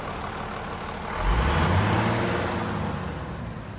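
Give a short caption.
Scania R440's turbocharged 13-litre straight-six diesel idling steadily.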